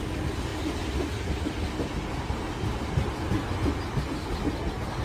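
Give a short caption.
Passenger carriages hauled by a GBRf Class 66 diesel locomotive rolling past at close range.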